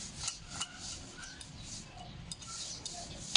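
Small metal clicks and rubbing as a valve spring compressor and valve keepers are worked on a Yamaha Sniper 150 motorcycle cylinder head, with one sharp metallic click about three and a half seconds in.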